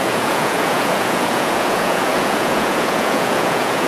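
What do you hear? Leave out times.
Steady rush of a fast mountain creek running over boulders and riffles.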